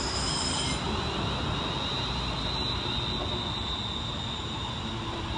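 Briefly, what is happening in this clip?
West Midlands Railway Class 350 Desiro electric multiple unit arriving into the platform.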